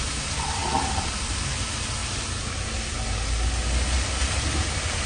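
Shredded vegetables sizzling in oil in a nonstick frying pan over high heat: a steady, even hiss.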